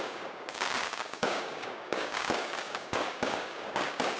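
Aerial firework shells bursting in quick succession: about eight loud bangs, each trailing off into a noisy tail before the next.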